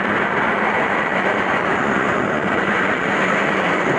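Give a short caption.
A steady roar of surf and wind.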